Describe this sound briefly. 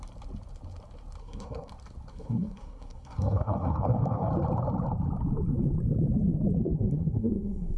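Muffled underwater rumble and gurgling of water and air bubbles around a diver's camera.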